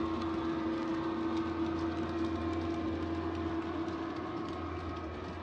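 Class 68 diesel locomotive engine sound, recorded from the real locomotive, played by a DCC sound decoder through the model's speaker: a steady drone with a hum and fixed tones, and faint clicks from the model wagons' wheels on the track. It slowly fades near the end as the train moves away.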